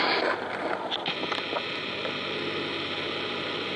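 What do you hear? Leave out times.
Handling noise from a handheld camera being turned and aimed: rustling, a few knocks on the body.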